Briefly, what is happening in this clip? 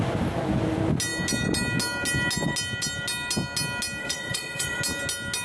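Empty auto-rack freight train rolling away over the grade crossing.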